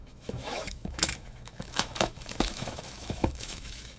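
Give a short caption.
Trading card packs being torn open and their wrappers crinkled as the cards are handled.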